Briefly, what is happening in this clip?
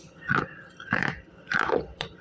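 Slate pencil being bitten and chewed: a run of sharp, brittle crunches and clicks.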